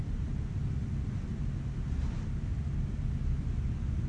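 Steady low rumble with no distinct events, a constant background noise on the recording.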